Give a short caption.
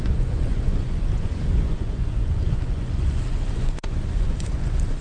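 Strong wind of about 20–25 mph buffeting the microphone, a loud, steady low noise. Faint shouted voices break through it now and then.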